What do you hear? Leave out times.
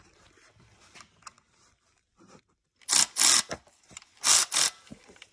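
Handheld power tool spinning out the belt tensioner bolt.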